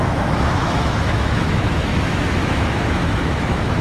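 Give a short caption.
Low rumble of street traffic, with car engines idling and passing.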